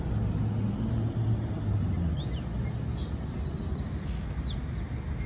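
Steady low outdoor rumble with a few faint, short bird chirps about two to four and a half seconds in.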